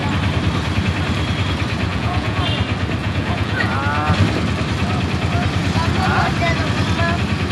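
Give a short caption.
Auto-rickshaw engine running steadily as it drives, heard from inside the passenger seat, with voices talking over it.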